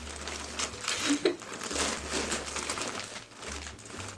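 Plastic poly mailer bags rustling and crinkling as they are picked up and shifted in the arms, in uneven bursts.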